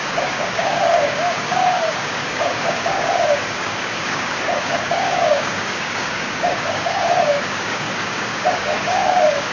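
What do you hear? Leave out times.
A caged spotted dove cooing.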